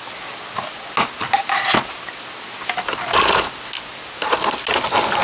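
Soft vinyl figure pieces handled and set down on a desk: scattered light clicks and knocks with brief rubbing, busiest near the end.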